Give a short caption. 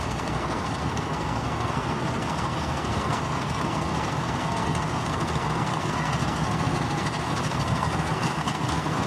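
Engines of a column of tracked armoured vehicles running steadily at idle and low speed: a loud, continuous rumble.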